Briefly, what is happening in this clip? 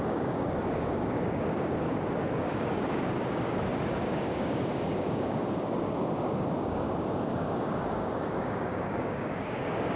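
Ocean surf breaking and washing up a sandy beach: a continuous rushing wash that swells and eases as the waves come in.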